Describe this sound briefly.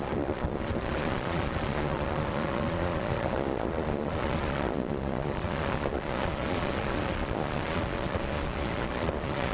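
Heavy wind rushing over the camera microphone on a moving Honda CBR motorcycle, with the engine running steadily underneath at cruising speed.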